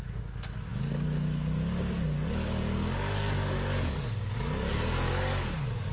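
Side-by-side UTV engine revved hard in repeated surges while climbing a rock ledge, its pitch rising and falling three or four times. The surges start about half a second in.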